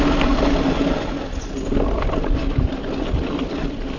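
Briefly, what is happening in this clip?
Trek Marlin 6 hardtail mountain bike rolling downhill on a dirt singletrack: a steady whir from the tyres and drivetrain, with scattered short knocks and rattles over bumps, louder at times.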